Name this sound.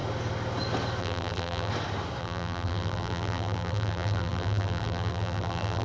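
truck engine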